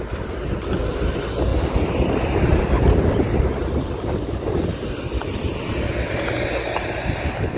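Wind buffeting the microphone outdoors, a steady low rumbling hiss that swells in the middle.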